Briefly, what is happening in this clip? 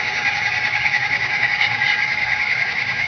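HO scale model freight train running past, a steady mechanical whir of the model locomotives' motors and gears with the wheels rolling on the track.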